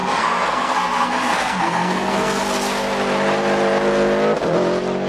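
Rally car engine at high revs, its pitch climbing over several seconds with two brief dips near the end, over tyre noise on the road surface.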